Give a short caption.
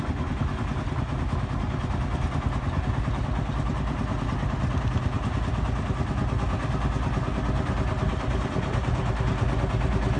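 Field Marshall tractors' single-cylinder two-stroke diesel engines running at low speed, with a steady, rapid beat of single-cylinder firing as the tractors drive slowly by.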